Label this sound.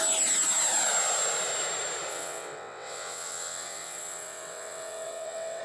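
RC jet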